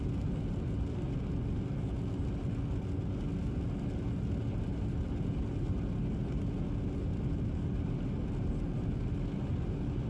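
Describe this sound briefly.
Steady road and engine noise heard from inside a car cruising at motorway speed on wet asphalt, a continuous low rumble of tyres and engine.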